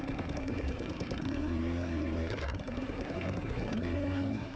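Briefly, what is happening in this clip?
Husqvarna TX 300 two-stroke dirt bike engine revving up and dropping back over and over under load on a steep, rutted trail.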